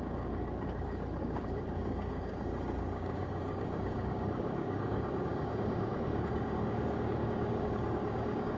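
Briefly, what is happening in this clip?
Light single-engine propeller plane's engine running at low taxi power, a steady drone heard from inside the cockpit.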